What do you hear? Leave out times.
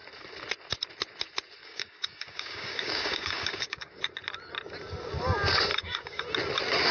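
Snow tube sliding down a packed, bumpy snow slope.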